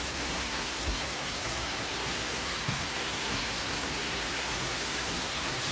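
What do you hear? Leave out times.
Amicalola Falls rushing.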